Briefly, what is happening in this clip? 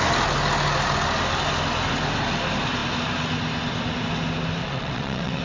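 ALn 663 diesel railcar's engines running and growing louder as it pulls out.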